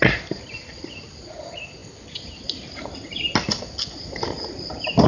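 A sharp knock about a quarter second in as coconuts and husks are handled at the husking spike, over a steady high insect drone with a few faint bird chirps. Loud rustling and knocking begins near the end.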